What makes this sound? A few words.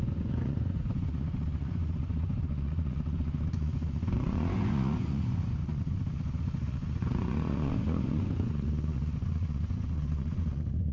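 vehicle engine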